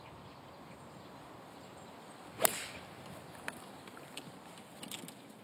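A 5-iron striking a golf ball from the tee: one sharp, crisp crack about two and a half seconds in, over a faint steady outdoor background.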